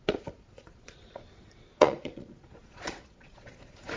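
Marinated diced pork and veal tipped from a plastic jar into a plastic colander and stirred with a wooden spatula to drain off the wine marinade: a few separate wet squelches and knocks, the loudest about one and a half seconds in.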